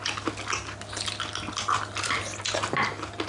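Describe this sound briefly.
People biting into and chewing crispy fried chicken wings with a thin starch-batter crust: a dense, irregular run of crunches and wet mouth sounds, with occasional clicks of chopsticks.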